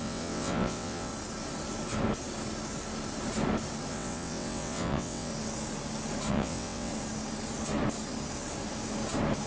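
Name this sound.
spray gun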